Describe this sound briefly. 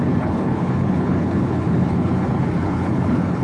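Diesel engine and whining drive of a Vögele Super 1800-2 crawler asphalt paver running steadily at high revs.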